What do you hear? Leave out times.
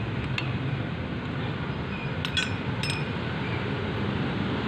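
A few light metallic clinks of a steel socket and hand tools being handled.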